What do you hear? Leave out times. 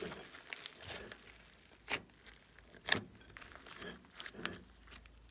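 Hands squishing, folding and stretching glossy slime loaded with glitter, sequins and clay: wet crackling with many sharp, irregular clicks and pops.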